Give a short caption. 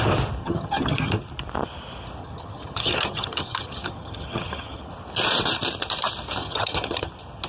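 Notebook paper being torn and crumpled in several short bursts, with a wood-and-paper fire crackling between them.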